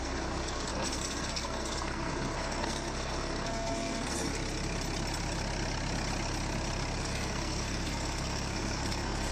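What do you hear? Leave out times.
Massey Ferguson 65 tractor's four-cylinder engine running steadily while pulling a plough, heard from the driver's seat close to the exhaust stack.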